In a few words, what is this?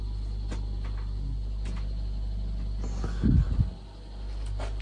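electrical hum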